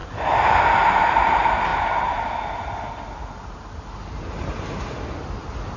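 A long, breathy out-breath through the mouth, starting suddenly about half a second in and fading away over about three seconds, as in a qi gong breathing exercise.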